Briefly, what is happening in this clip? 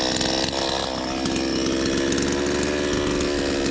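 Two-stroke chainsaw idling steadily.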